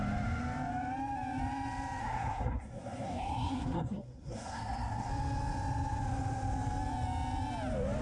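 FPV racing quadcopter's brushless motors whining steadily, their pitch falling sharply and climbing back twice, about two and a half and four seconds in, as the throttle is chopped and punched again, with a smaller dip near the end. Rushing wind noise sits under the whine.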